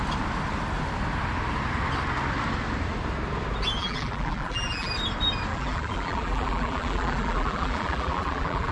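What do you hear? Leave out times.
Steady road traffic on a wide city street, cars passing with a constant low rumble of engines and tyres.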